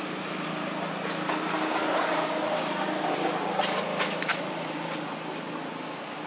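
A steady low engine hum, like a motor vehicle running, with a sharp click about four and a half seconds in and another near the end.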